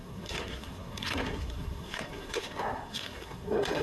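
Metal salad tongs tossing dressed lettuce in a glass bowl, clicking and scraping against the bowl at irregular intervals. A short flurry of clatter near the end.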